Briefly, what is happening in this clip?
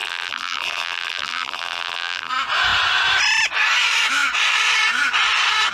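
Blue-headed macaws (Coulon's macaws) calling loudly in a rapid, unbroken run of harsh squawks.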